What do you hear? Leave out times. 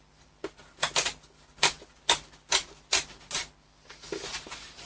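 A book's packaging being torn open by hand.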